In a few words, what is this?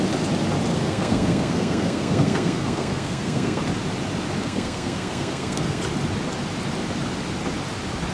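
thunderstorm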